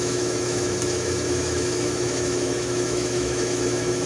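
Small bench drill press motor running with a steady hum, holding one pitch throughout.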